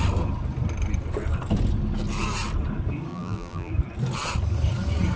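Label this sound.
fishing reel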